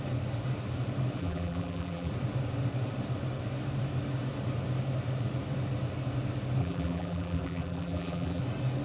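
A steady low machine hum and whir, like a motor running, with no change in pitch or level.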